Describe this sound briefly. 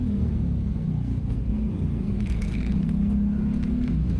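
A motor engine running steadily.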